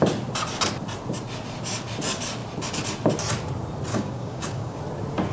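Sharpie permanent marker writing on a plywood subfloor: a quick, faint run of short scratchy strokes as letters and numbers are written.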